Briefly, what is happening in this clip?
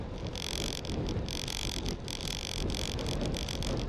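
Loud, steady wind noise across a bicycle's on-board camera microphone at about 45 km/h, mixed with the rumble of the tyres on asphalt.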